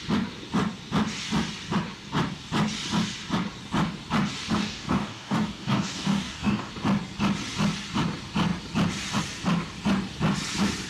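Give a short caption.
BR Standard 4MT 2-6-4 tank steam locomotive No. 80072 working hard as it passes.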